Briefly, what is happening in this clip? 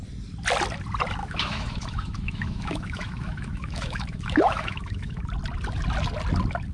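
Water splashing and sloshing as hands grope through shallow muddy water, over a steady low rumble.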